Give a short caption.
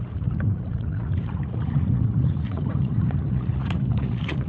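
A gill net full of sardines being hauled by hand into a wooden fishing boat: rustling of wet net and fish, with sharp knocks against the hull, over a steady low rumble.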